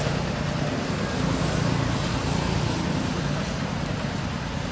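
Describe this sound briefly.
A steady low engine hum, an engine idling, under a constant background hiss.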